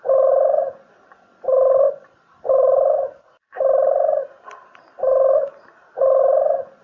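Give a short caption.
Spotted dove (tekukur) cooing, played as a hunting lure call.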